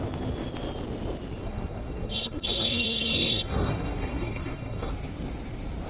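Wind and engine rumble of a motorcycle being ridden, with a vehicle horn giving a short beep about two seconds in, then a held toot of about a second.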